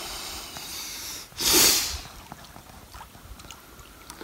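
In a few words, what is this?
sniff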